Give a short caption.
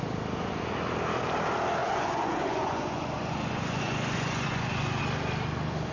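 Road traffic passing, with the engines of heavy vehicles such as buses and trucks running.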